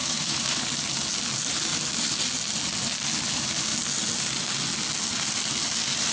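Thick rump steak frying in hot oil in a pan, a steady high sizzling hiss. A single sharp click sounds just after the start.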